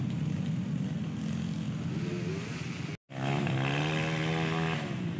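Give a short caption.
Dirt bike engines revving hard under load up a steep muddy climb, the pitch rising and falling with the throttle.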